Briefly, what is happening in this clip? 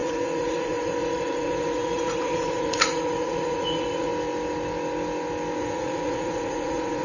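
Egg being separated by hand over glass bowls.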